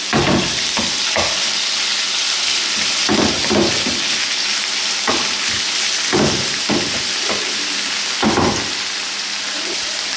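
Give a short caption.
Diced chicken breast sizzling in hot olive oil in a frying pan.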